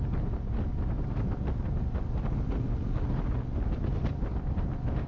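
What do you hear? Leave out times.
Wind buffeting the microphone of a camera on a motorcycle riding at highway speed: a loud, steady low rumble with many brief gusty crackles, burying the bike's engine and tyre noise.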